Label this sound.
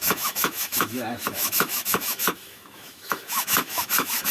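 hacksaw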